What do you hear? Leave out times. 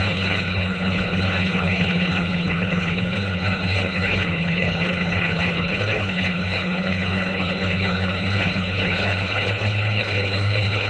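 Quadcopter drone's motors and propellers buzzing steadily, heard close up from the camera mounted on the drone itself, the pitch wavering slightly.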